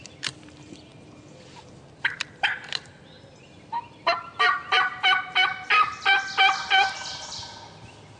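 Turkey yelping: a few short sharp notes, then a loud run of about ten yelps at about three a second.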